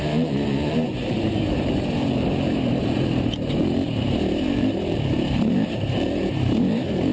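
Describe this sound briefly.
Engine of a 450 cc four-stroke single-cylinder racing quad under hard riding, its pitch rising and falling again and again as the throttle opens and closes. Heard from a camera mounted on the machine.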